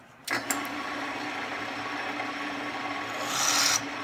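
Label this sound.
drill press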